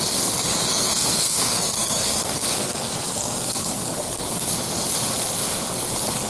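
Pork sausages frying in their own fat on a griddle, a steady sizzle.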